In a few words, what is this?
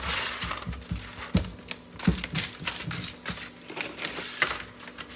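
packaging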